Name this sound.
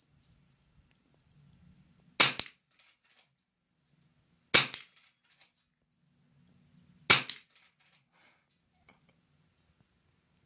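rifle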